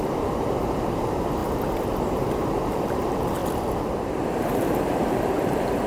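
Steady rush of water from a big river weir, a dense, even low noise that does not let up.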